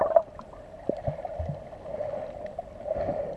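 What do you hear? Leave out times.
Muffled underwater sound from a submerged action camera.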